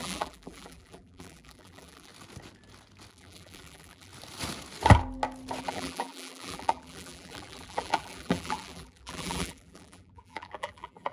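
A clear plastic bag crinkling and rustling as it is handled and items are pulled from it, with one sharp knock about halfway through.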